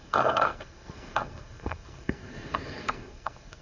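Small clicks and rustles of hands working fly-tying thread, tools and materials at the vise, with one louder rustle just under a second long near the start and a handful of faint sharp ticks after it.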